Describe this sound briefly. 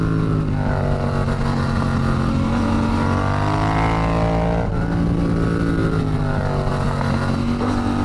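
Yamaha FZ-07's parallel-twin engine heard from the rider's seat, its pitch rising and falling again and again as it accelerates out of and slows into curves, with wind rushing on the microphone.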